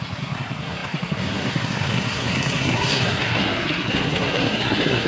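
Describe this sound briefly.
Boat engine running steadily under way, a fast even pulsing throughout.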